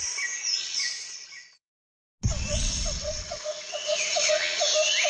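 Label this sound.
bird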